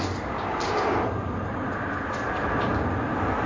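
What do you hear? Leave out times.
Steady vehicle rumble with a low hum, heard from under a concrete bridge.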